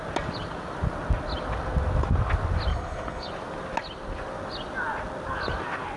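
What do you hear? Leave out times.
Tennis rally on a hard court.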